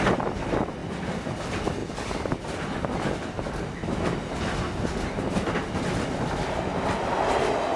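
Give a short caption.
Class 66 diesel-electric locomotive.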